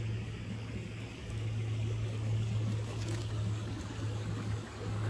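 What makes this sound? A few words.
creek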